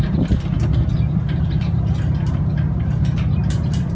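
Steady low outdoor city rumble with a few faint ticks.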